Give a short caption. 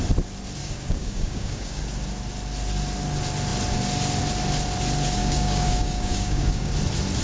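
Electric-motor-driven flake-ice delivery machine of a concrete cooling system, running steadily.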